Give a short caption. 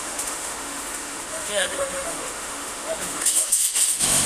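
Electric cotton candy machine running, its motor-driven spinner head giving a steady hum and hiss as sugar floss is spun into the bowl.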